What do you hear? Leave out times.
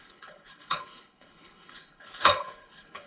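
Aluminium extension ladder knocking and clinking under a person's climbing steps: a few separate sharp metallic knocks as shoes and hands land on the rungs.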